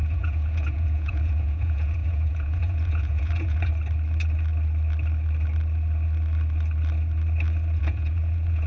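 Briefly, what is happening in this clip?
Side-by-side UTV's engine running steadily under load as it drives out of shallow creek water and across gravel, heard from a camera mounted on the vehicle.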